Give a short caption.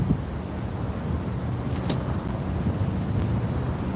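Street traffic: a steady low rumble of vehicles.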